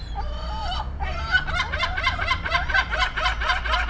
from/behind window, Novigrad, Croatia - early morning preachers
7 September 2012, 06:22